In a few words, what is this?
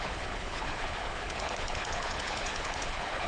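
computer mouse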